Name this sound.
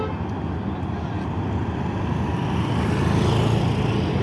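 vehicle horn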